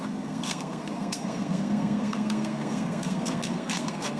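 Small cardboard product boxes being handled and opened: scattered light taps, clicks and scrapes of cardboard, over a steady low hum.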